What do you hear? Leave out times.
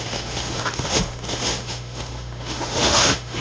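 Clear plastic bag crinkling and rustling as a fabric tote bag is unwrapped and pulled out of it.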